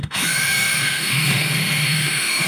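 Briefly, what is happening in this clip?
Power drill spinning a carbide burr bit, grinding out the timber of a door-jamb strike opening to give a mortice lock's bolt more clearance top and bottom. A short blip of the motor comes first.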